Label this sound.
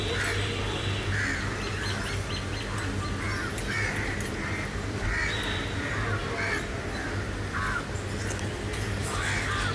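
deep frying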